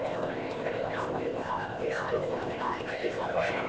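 Several voices talking and calling out at once, overlapping chatter of people on and around the pitch. There is a short sharp knock just after the start.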